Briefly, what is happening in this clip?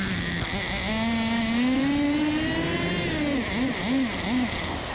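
Small two-stroke glow engine of a turbocharged nitro RC car running hard: its pitch climbs, wavers with the throttle, holds.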